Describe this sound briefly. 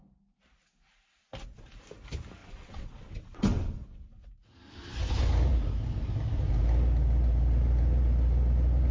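A few clicks and knocks.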